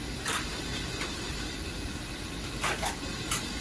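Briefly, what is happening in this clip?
Zero-perm adhesive tape being pulled and pressed onto a foil-covered insulation jacket.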